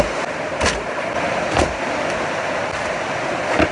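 Feet stamping down on a large inflated balloon that does not burst, four dull thuds spaced about a second apart, over a steady background rush.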